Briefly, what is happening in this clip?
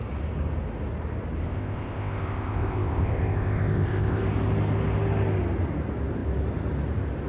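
Road traffic noise from city streets, cars passing, under a heavy low rumble that swells and fades several times.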